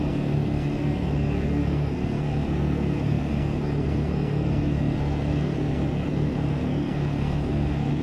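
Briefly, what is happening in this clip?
Several hand-held pneumatic jackhammer rock drills hammering at once into the rock of a tunnel face, drilling blast holes; a loud, steady, rapid rattle that never pauses.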